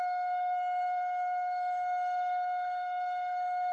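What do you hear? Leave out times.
Darley "Model 2" tornado warning siren sounding for a test.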